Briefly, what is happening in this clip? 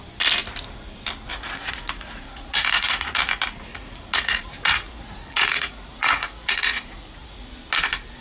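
Cowrie shells clicking and clattering as they are scooped up and dropped one by one into the pits of a wooden sungka board. About a dozen separate clicks and short rattles come at irregular intervals.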